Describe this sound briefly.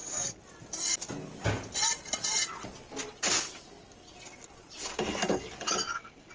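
Perforated steel spoon stirring seviyan into thickening milk in a steel pot, scraping and clinking against the pot in scattered knocks.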